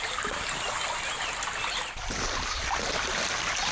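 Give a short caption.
Shallow, stony stream trickling and burbling over rocks.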